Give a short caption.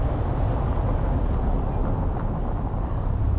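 Steady low rumble of a car being driven, engine and road noise running evenly with no distinct events.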